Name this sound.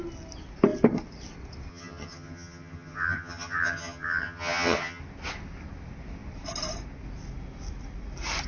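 rooster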